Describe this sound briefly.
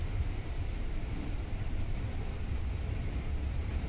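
Volvo B9TL double-decker bus running, a steady low rumble of engine and road noise.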